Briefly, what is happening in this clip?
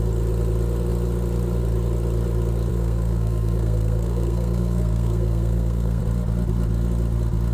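Porsche 996 Turbo's twin-turbo flat-six, built to about 1000 whp on E85 with equal-length headers, idling with a low rumble during the secondary air injection phase of a cold start.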